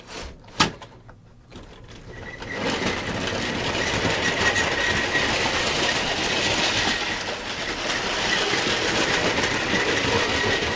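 Vintage LEGO 12-volt train (set 725 steam locomotive) getting under way about two and a half seconds in after two short clicks, then running on plastic 12V rails: a steady rattle of wheels over the track with a thin, steady motor whine, heard from a camera riding on the train.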